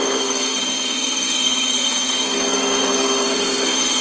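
Table saw running steadily while ripping a straight cut in a reclaimed hardwood board.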